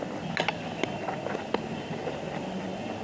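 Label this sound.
softball glove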